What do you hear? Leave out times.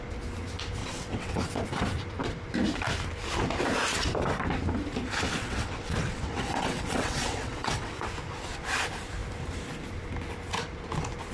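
A sheet of A4 printer paper being folded and creased by hand: short rustles and scrapes as fingers smooth and press along the folds.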